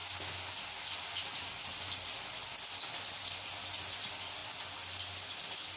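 Bitter gourd slices deep-frying in hot oil in a kadai: a steady crackling sizzle.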